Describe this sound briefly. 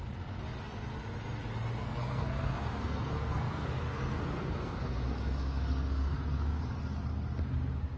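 A heavy fire-rescue truck's diesel engine rumbling as it pulls away towing a boat trailer.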